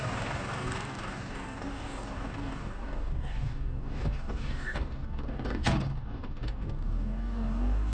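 John Deere 3200 telehandler's diesel engine idling, heard from the cab, with several knocks and clunks as the driver settles in. Near the end the engine speeds up and holds at a steady higher pitch.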